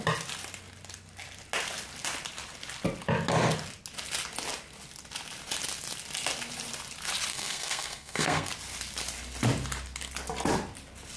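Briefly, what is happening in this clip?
Plastic shrink-wrap crinkling and tearing as it is stripped off a stack of Magic: The Gathering booster packs, with the packs handled and set down in several sharp knocks.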